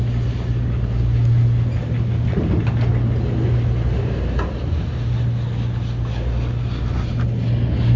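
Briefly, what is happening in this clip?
Hardtail mountain bike riding down a dirt trail: tyres rolling and the bike rattling, with scattered sharp clicks and knocks over bumps, over a steady low rumble.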